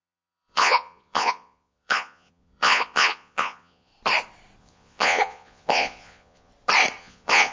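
A baby coughing: a run of about a dozen short coughs, spaced roughly half a second to a second apart, beginning about half a second in.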